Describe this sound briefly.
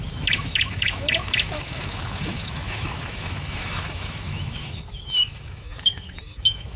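Birds chirping and calling in quick series of short, sharp notes.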